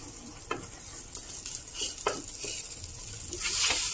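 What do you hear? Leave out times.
Folded egg-and-vegetable omelette sizzling in oil on a flat tava.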